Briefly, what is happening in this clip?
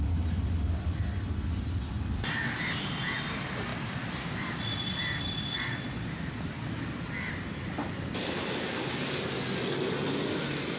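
Outdoor city ambience: crows cawing and other short bird calls over a low rumble of traffic. The background changes abruptly a few times.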